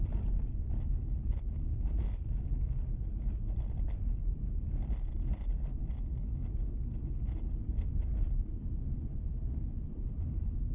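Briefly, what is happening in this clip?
Car driving on a snow-packed road, heard from inside the cabin: a steady low road and engine rumble, with patches of light crackling coming and going.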